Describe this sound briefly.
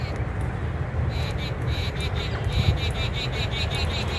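Rose-ringed parakeets calling.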